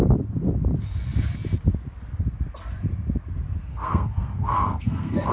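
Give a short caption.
Wind buffeting the microphone in a steady low rumble.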